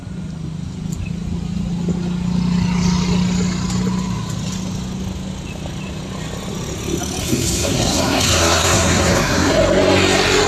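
Road traffic passing: one vehicle swells and fades in the first few seconds, then a louder one with an engine hum builds from about seven seconds in, is loudest near the end and fades away.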